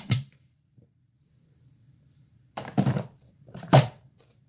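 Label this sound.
coins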